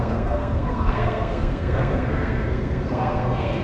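Indistinct chatter of other visitors in a large, echoing exhibition hall, over a steady low rumble.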